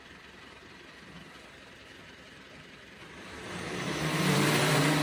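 Mitsubishi Strada pickup's turbo-diesel engine idling, then revved up about three seconds in, its pitch rising and the sound growing louder toward the end. The engine is blowing black smoke with no check-engine light, a fault the mechanic suspects comes from a holed turbo hose.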